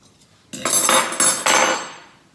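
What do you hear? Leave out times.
Tableware handling.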